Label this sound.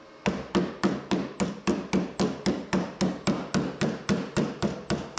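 body hammer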